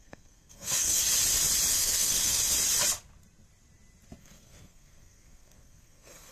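A loud, steady hiss of rushing air or steam lasting about two seconds, starting abruptly about a second in and cutting off sharply, with a faint short puff of the same near the end.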